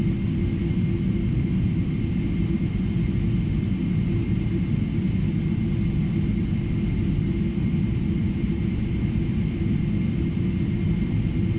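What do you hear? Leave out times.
Cabin noise inside a Boeing 777-300ER: a steady low rumble with a faint steady engine whine.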